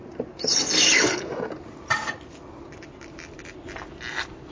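CTA hand-operated fluid pump being stroked, pushing gear oil through its hose into the differential fill hole: one long stroke about a second in, a shorter one about two seconds in, and fainter ones near the end.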